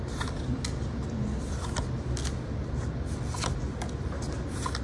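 Pokémon trading cards being handled and sorted by hand: a few scattered light clicks and flicks of card stock over a low steady hum.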